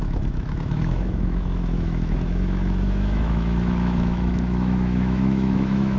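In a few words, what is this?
outboard motor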